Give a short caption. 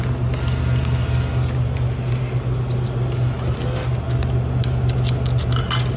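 A steady low machine hum.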